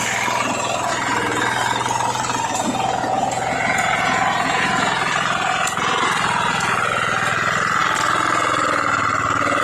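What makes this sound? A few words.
power weeder engine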